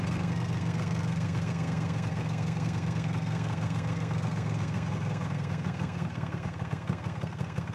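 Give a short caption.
An engine running steadily with a low hum.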